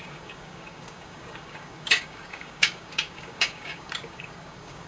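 Someone eating a forkful of rice and quinoa: five sharp clicks and smacks of fork and mouth between about two and four seconds in, over a low steady hum.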